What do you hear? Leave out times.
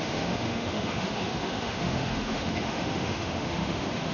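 Steady rushing noise of stream water.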